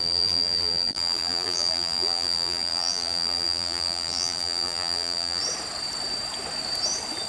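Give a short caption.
Stream water running steadily.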